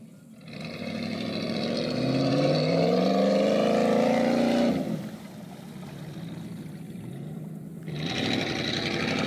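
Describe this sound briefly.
Ford F-150 pickup's engine revving hard in two long pulls as it pushes through deep mud.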